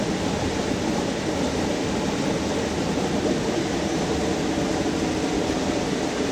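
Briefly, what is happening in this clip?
Small forest waterfall pouring over rocks into a pool: a steady, unbroken rushing splash of water.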